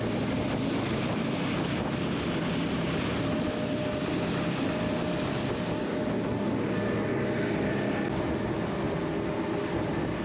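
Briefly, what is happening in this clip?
Twin outboard motors running steadily at cruising speed, with water rushing and spraying along the hull of the fast-moving boat.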